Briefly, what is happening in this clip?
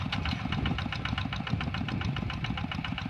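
Two-wheel walk-behind hand tractor's single-cylinder diesel engine running with a steady, rapid beat as it pulls a moldboard plough through wet soil, cutting ridges.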